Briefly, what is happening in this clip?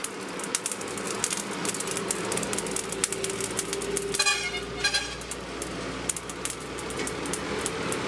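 Coal forge fire burning around a sword blade: a steady rush with many quick crackles and pops from the burning coals.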